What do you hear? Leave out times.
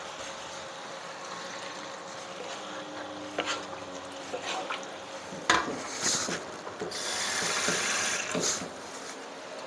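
Wooden spatula scraping and knocking against a non-stick wok while stirring curry sauce, in scattered strokes over a low steady hiss.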